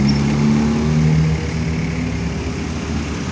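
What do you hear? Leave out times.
Street traffic at a road crossing.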